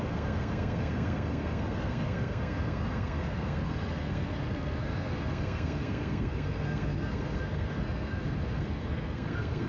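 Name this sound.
freight train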